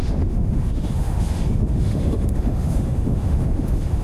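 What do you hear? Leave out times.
Strong gusty wind of up to about 50 mph blowing across the phone's microphone: a loud, continuous low rumble of wind noise.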